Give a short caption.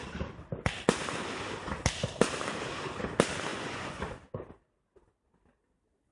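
Fireworks display: aerial shells bursting one after another with sharp bangs and crackling.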